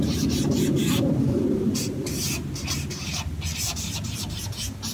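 Marker pen writing on a large paper pad on an easel: a quick, uneven run of short strokes as letters are drawn.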